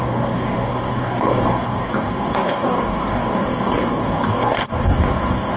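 Tennis ball being hit in a rally: about five sharp knocks of racket on ball and ball on court, unevenly spaced.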